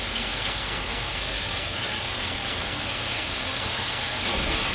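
Gravel pouring and sliding out of a raised dump truck bed onto a pile, a steady rushing hiss over the truck's engine running, swelling briefly near the end.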